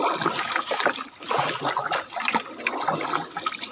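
Water sloshing and scattered small knocks and splashes around a small boat on a river, under a steady high-pitched insect drone.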